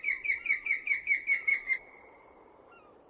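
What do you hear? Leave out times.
Osprey calling.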